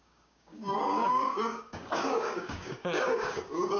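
A man coughing hard after gulping down a spicy homemade drink of hot sauce and steak sauce. The coughing comes in three rough bouts of about a second each, starting about a second in.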